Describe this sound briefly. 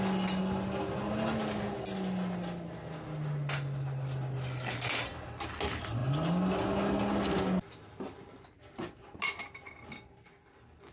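Hand-cranked forge blower whining, its pitch rising and falling as the crank speeds up and slows, with a few metal clinks.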